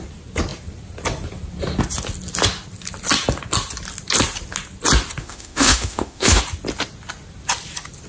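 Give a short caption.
Slime being pressed and peeled out of the cells of a plastic ice cube tray by hand.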